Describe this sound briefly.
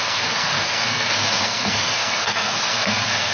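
Cabbage, carrots and hotdog slices sizzling in an aluminium pot on a gas burner.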